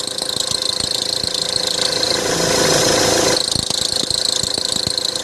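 Mahindra XUV500's accessory drive (fan) belt running over the alternator pulley with the engine idling, giving a steady high-pitched whine over a fast, irregular ticking. The whine breaks off for about a second in the middle. It is a persistent belt noise that three belt replacements have not cured.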